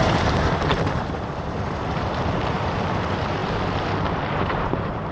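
Jeep Gladiator Rubicon pickup with its 3.0-litre turbodiesel V6 passing close on a gravel road, engine and tyres on gravel loudest at the start, then falling to a steady lower level as it drives away.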